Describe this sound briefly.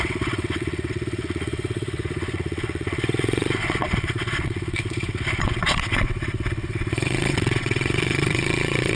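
Kawasaki KLX110 pit bike's small four-stroke single-cylinder engine running under way, its revs rising and falling with the throttle.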